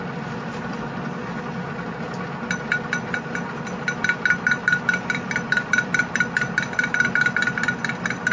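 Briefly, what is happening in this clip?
A Colchester Student lathe starting up and running steadily, spinning a square steel plate in a four-jaw chuck.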